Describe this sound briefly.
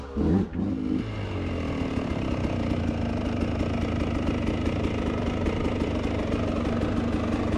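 Dirt bike engines running at low speed and revving up and down as they climb through rocky ground. The sound breaks off abruptly a few times.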